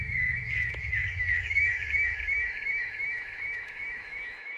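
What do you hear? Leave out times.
Opening of a boom bap beat.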